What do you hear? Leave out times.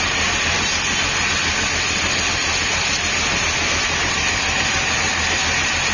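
Band sawmill running steadily, its blade sawing lengthwise through a teak log. A constant low motor hum under the hiss of the cut, with a faint high whine from the blade.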